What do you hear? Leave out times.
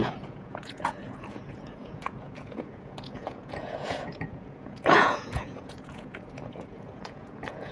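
Close-up biting and chewing of batter-fried chilli fritters (mirchi pakoda), a steady run of small crunches and mouth sounds.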